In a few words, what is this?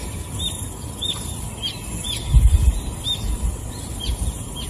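bird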